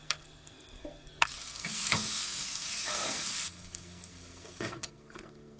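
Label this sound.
sizzling chicken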